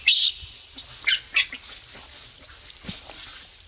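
Newborn baby macaque screaming in distress while an adult monkey pins it to the ground: short, high-pitched squeals, three loud ones in the first second and a half, then fainter cries.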